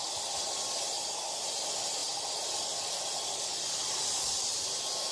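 Hair dryer running steadily: an even rush of blown air with a faint steady whine underneath.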